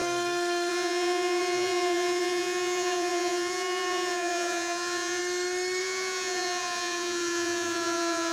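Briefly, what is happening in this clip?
DCK compact trim router running at high speed, cutting a groove into a laminate-faced door panel.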